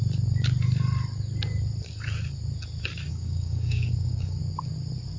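Insects chirring steadily in the background over a low steady rumble, with scattered small clicks and ticks from handling a fishing rod and reel while sorting out a tangled line.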